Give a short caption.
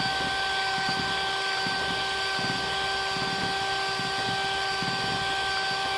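Electric hand mixer with twin wire beaters running steadily in a plastic bowl of cream, its motor whining while the beaters churn and slap the cream into butter.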